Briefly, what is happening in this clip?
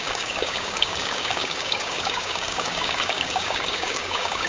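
Water trickling steadily, at an even level throughout with no pauses.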